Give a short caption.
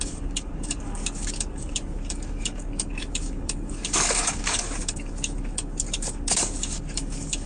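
Soft rustling of a paper takeout bag as fries are picked out and eaten.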